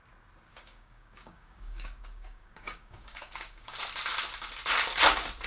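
Foil wrapper of a Topps Chrome Sapphire trading-card pack being torn open and crinkled by hand. A few light clicks of handling come first, and the crinkling is loudest about four and a half seconds in.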